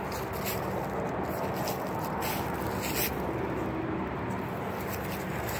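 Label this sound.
leaves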